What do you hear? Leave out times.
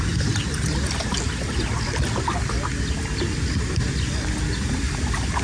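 Wind buffeting the microphone as a steady low rumble, with a few short knocks spread through it.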